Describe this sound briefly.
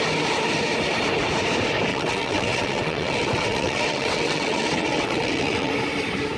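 Sydney Trains Waratah electric train moving past close by the platform: wheels rumbling and clacking on the rails under a steady whine.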